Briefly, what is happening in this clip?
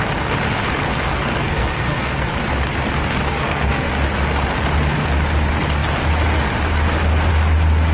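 Steady rain pattering on a black vinyl umbrella, heard from underneath the canopy.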